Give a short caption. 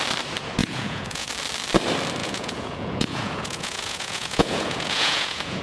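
Sunwing Pyro Safari Elephant 500-gram fireworks cake firing its shots one after another: a continuous hiss and crackle of rising tails and bursting stars.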